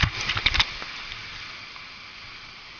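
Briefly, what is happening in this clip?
Whitewater rapids rushing around a kayak, heard from the kayak's cockpit as a steady hiss.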